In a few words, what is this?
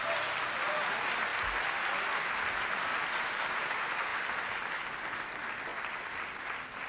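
audience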